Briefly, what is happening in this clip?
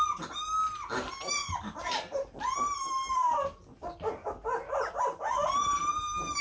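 Young Labrador puppies whining in high-pitched cries.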